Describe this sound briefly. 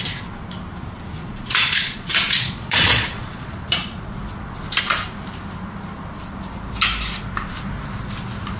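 Sharp, irregular clicks and snaps from hand work on leaves.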